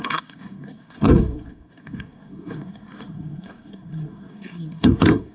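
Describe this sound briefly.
A few sharp knocks and crunching scrapes from hand tool work on a truck's sheet-metal roof.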